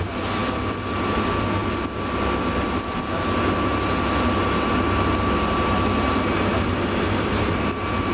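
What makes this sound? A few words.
boat motor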